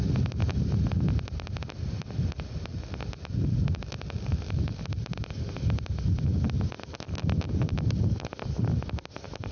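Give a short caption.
Wind buffeting the microphone of a motorcycle under way, a loud gusty rumble that eases briefly a few times, with the bike's engine and the road noise beneath it.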